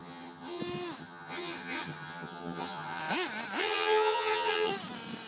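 Nitro engine of a Losi 2.0 RC buggy revving up and down in quick surges as it is driven. About two-thirds of the way in it holds a high, steady whine for about a second, then backs off.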